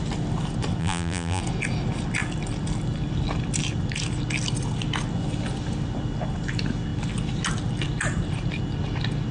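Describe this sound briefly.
Close-up eating: irregular crunchy bites and chewing of a toasted-bread tuna salad sandwich with lettuce, over a steady low hum.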